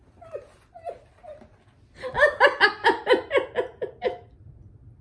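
A woman laughing: a few short chuckles in the first second and a half, then a run of about ten quick giggles from about two seconds in.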